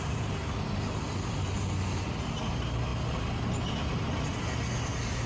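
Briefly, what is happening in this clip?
Steady low rumble of distant road traffic, unbroken and without distinct events.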